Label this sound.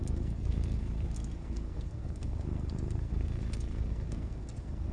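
cat purr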